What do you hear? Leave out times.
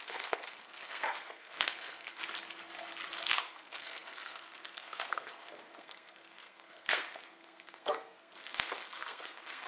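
Clear plastic bag crinkling and rustling as hands work it open, with a few sharp crackles along the way.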